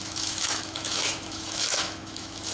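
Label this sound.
trading cards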